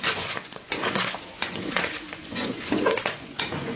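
Pork pieces frying and popping in their own rendered fat in an aluminium wok, with a metal spatula scraping and knocking against the pan as it stirs. The popping is the sign that the pork is starting to brown and catch on the bottom of the pan.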